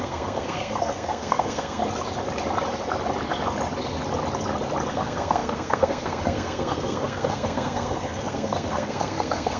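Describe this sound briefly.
Dry ice bubbling steadily in hot soapy water in a stainless steel sink, the escaping gas churning the water like a boil and crackling through a growing mound of suds.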